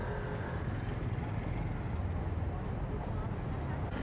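Steady road traffic noise from vehicles passing on a busy city street.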